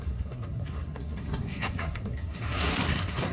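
Light clatter and rustling of equipment being handled in a fire engine's side compartment, a few short clicks, with a fuller scrape and rustle about two and a half seconds in. A low steady rumble runs underneath.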